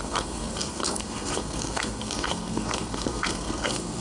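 Chewing a mouthful of flaky sesame-topped pastry roll: a crisp bite right at the start, then irregular crackles of the pastry a few times a second as it is chewed.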